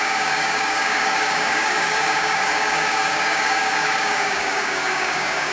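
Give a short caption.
Dell PowerEdge R610 rack server's cooling fans running during boot-up.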